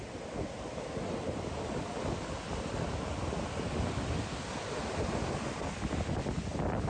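Rough ocean surf breaking on a sandy beach: a steady low rumble of waves, with the hissing, fizzing wash of a breaking wave growing louder near the end.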